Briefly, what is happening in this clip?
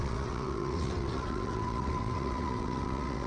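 Rental go-kart engine running hard through a lap.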